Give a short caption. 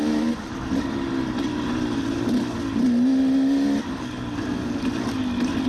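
Off-road motorcycle engine running.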